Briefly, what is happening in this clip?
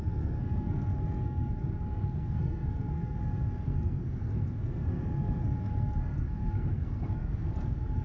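Cabin sound of a Boeing 787-9 on its takeoff roll and lift-off, heard from a window seat over the wing: a loud, steady low rumble with a steady whine from the Rolls-Royce Trent 1000 engines at takeoff thrust.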